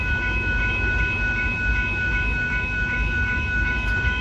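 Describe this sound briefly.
Railroad crossing warning bell ringing in a rapid, even repeat, over the low rumble of a loaded Union Pacific rock train fading away after it has cleared the crossing.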